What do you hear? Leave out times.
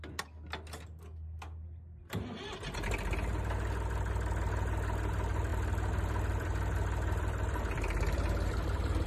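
Massey Ferguson 50 tractor engine: a few knocks.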